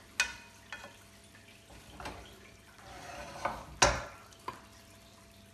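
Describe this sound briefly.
A serving utensil scraping and knocking against a frying pan as pieces of chicken are lifted out, with several sharp clatters and shorter scrapes between them.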